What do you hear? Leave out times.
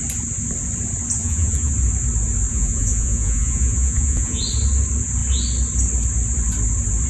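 Steady high-pitched insect drone.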